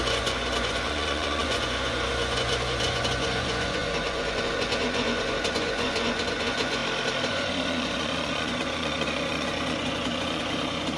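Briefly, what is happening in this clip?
Yamaha YZ85's two-stroke single-cylinder engine running at idle.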